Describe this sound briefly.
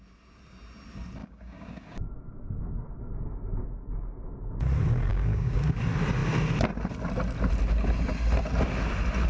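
Steady drone of a cargo aircraft's engines heard from the open cargo bay.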